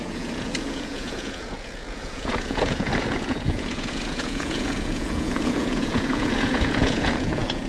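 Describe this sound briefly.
Mountain bike rolling fast down a dirt singletrack: a continuous rumble of knobby tyres on dirt and rock.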